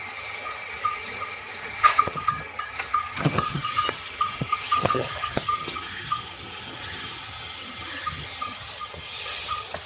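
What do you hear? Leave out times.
A small metal bell on livestock jingling in quick, irregular clinks as the animals move about, with a few scattered knocks among them.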